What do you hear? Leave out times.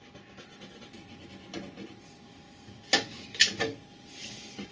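A pen scratching lines across a round wooden board and a tape measure being handled and laid on it, in uneven bursts of rubbing and scraping with a few sharp clicks.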